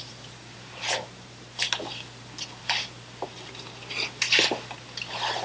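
Soft, irregular rustling and scuffing of clothing and body on a yoga mat as a person rolls up from lying on her back to sitting cross-legged.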